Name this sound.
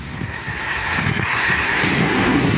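sea waves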